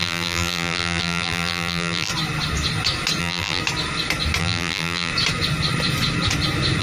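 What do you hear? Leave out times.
Insects chirring steadily in a fast, regular pulsing trill.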